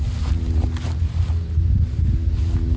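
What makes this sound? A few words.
ferro rod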